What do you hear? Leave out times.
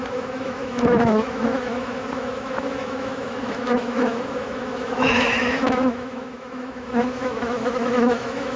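A colony of honeybees buzzing over an open hive, a steady hum. Frequent short, sharp knocks and clicks come through it as wooden hive frames are handled and set back into the box.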